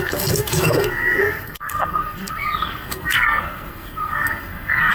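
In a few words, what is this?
grinding stone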